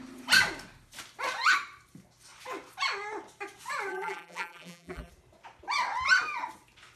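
Young collie puppies, nearly three weeks old, yipping and giving small high-pitched barks while they wrestle in play, in a run of short bursts with little clicks of claws and paper between them.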